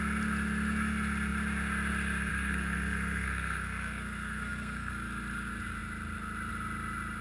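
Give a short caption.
ATV engine running under way on a snowy trail.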